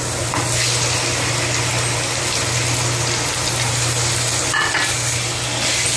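Oil sizzling in a non-stick frying pan as chopped raw chicken is tipped in among softened onions and stirred with a silicone spatula, over a steady low hum. A sharp knock sounds about four and a half seconds in.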